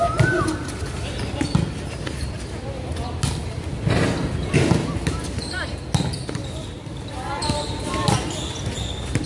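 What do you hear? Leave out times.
Volleyball being struck and bouncing on a hard outdoor court.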